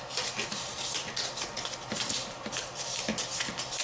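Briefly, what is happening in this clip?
Carbon fiber drone frame arm being hand-sanded with fine 2000-grit sandpaper: quick, irregular scratchy rubbing strokes, the last fine smoothing pass around the repaired edge. A low steady hum runs underneath.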